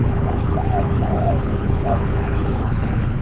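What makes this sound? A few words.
dove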